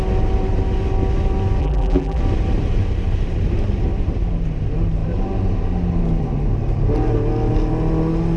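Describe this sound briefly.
Mazda MX-5's four-cylinder engine under hard track driving, heard from inside the cabin over loud road and tyre rumble.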